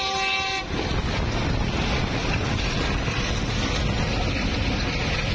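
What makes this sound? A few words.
train horn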